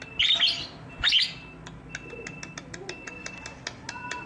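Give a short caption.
Fischer's lovebird calling.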